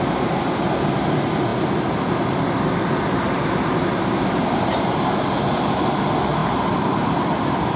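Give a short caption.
Steady roar of a parked jet airliner, with a thin high whine running through it, and a crowd's voices mixed in underneath.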